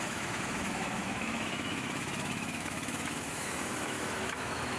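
A steady engine running amid street traffic noise, with a low rumble throughout. A couple of light clicks come about two and a half and four and a half seconds in.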